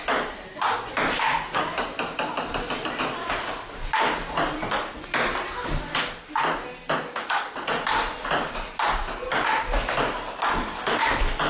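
Table tennis rally: a ping-pong ball clicking off the paddles and bouncing on a table-tennis top laid over a pool table, a steady back-and-forth of sharp ticks, a few a second.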